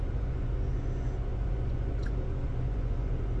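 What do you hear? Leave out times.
Steady low machine hum that does not change.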